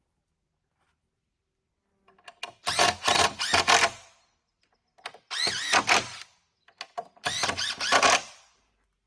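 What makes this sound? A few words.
power drill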